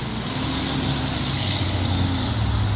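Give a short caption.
A fire engine's engine running as the truck drives past on the street, with road and tyre noise.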